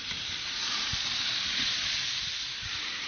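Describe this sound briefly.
Marinated skirt steak sizzling steadily on GrillGrates over a hot Weber kettle. A couple of light clicks sound over the sizzle.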